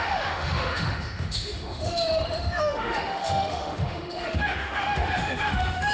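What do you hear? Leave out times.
Basketball game sounds in a gym: a ball bouncing on the hardwood court, mixed with players' and spectators' voices.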